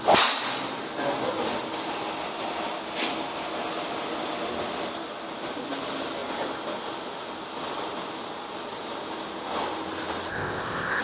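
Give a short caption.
TaylorMade Burner 9.5° driver striking a teed golf ball.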